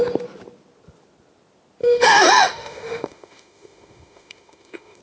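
A woman's loud, high-pitched vocal cry, about one and a half seconds in, lasting under a second with its pitch wavering up and down. Faint rustles and light taps follow.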